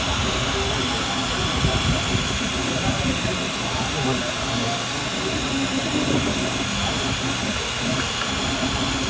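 Desktop FDM 3D printer running mid-print: the steady whir and hiss of its cooling fans, with the motors buzzing as the print head moves.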